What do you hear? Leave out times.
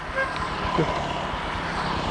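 Road traffic noise: a steady engine-and-wind rumble with cars and motorcycles passing close by at a road junction.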